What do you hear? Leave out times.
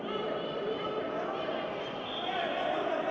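Loud shouting voices of coaches and spectators echoing in a large sports hall during a wrestling bout.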